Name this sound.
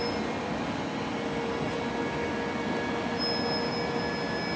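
bus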